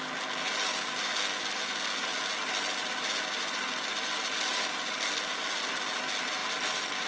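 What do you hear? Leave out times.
Homemade Quorn tool and cutter grinder running, its disc wheel of about 80 grit grinding the front relief on a parting tool bit: a steady motor hum and grinding hiss.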